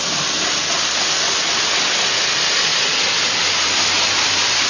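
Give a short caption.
Model trains running on a layout.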